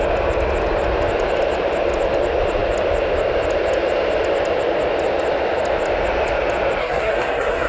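Steady drone of parked airliners' auxiliary power units running with the engines off, even and unchanging. Above it is a faint, fast, high ticking, about five a second.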